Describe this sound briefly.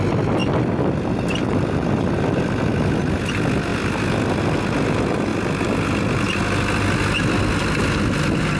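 Vineyard tractor's diesel engine running steadily under load while its belly-mounted under-vine plough (décavaillonneuse) cuts through stony soil, with scattered clicks and scraping from the blade.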